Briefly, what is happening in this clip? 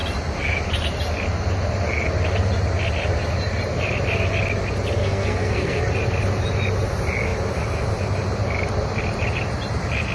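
Crickets and other insects chirping steadily, a high trill with many short repeated calls on top, over a low steady rumble.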